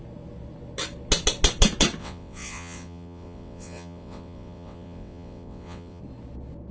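A spoon knocking against a pot of cooked white rice: a quick run of about seven sharp knocks about half a second in, then a short scrape through the rice and one more knock about three and a half seconds in.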